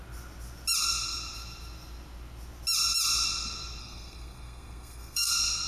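Squeaky dog toy squeaked four times: once, then a quick pair about two seconds later, then once more near the end. Each is a short high squeak that fades away.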